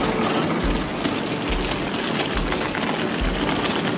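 Wheels of a hard-shell carry-on suitcase rolling and rattling over a hard tiled floor, a dense continuous crackle, with a low thump a little more than once a second at walking pace.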